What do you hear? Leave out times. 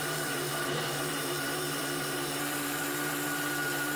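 Wood lathe running with a steady motor hum while a hand-held turning tool cuts into the inside of a spinning wooden cone, a continuous scraping and cutting.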